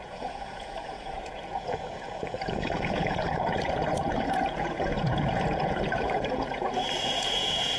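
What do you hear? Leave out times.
Scuba diver breathing through a regulator underwater: short hissing inhalations with a thin whistle alternate with long bubbling bursts of exhaled air.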